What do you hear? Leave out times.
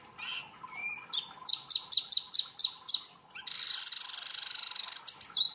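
A caged wambi mini songbird singing in a long series of phrases. Each phrase is a rapid run of high, clipped notes or a quick trill, with short pauses between them. A faint steady hum runs underneath.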